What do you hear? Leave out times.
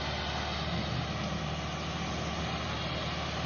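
Massey Ferguson 385 tractor's diesel engine working hard under load as it hauls a trolley full of soil up out of a pit.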